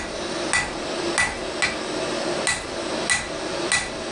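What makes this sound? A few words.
hammer on anvil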